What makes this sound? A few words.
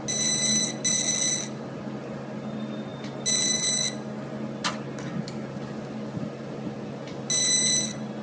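laser marker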